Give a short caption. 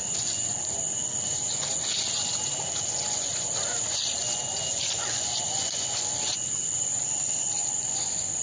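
Steady high-pitched drone of insects in tropical forest.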